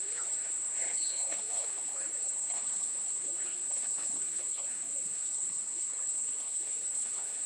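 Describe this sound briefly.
Insects calling in one steady, high-pitched chorus, with faint scattered ticks beneath it.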